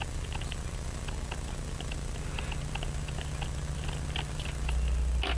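A small screwdriver backing out the tiny case screw on a Waltham Model 1892 pocket watch movement: faint scattered metal ticks and scrapes, with one sharper click near the end, over a steady low hum.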